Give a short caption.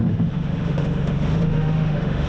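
Compact tractor's engine running steadily under load while the tractor is driven.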